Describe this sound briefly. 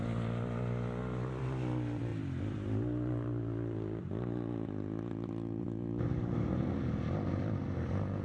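Dirt bike engine revving hard, its pitch rising and falling again and again as the rider works the throttle and gears. A steady rush of noise runs under it as the bike ploughs through shallow water, throwing up spray.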